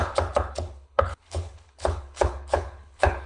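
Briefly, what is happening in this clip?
Kitchen knife rapidly chopping romaine lettuce on a wooden cutting board: quick, even knocks of the blade through the leaves onto the board.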